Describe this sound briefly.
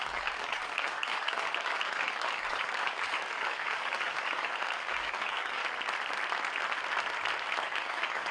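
Audience applauding in a concert hall.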